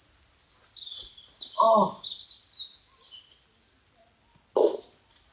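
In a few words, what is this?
cricket bat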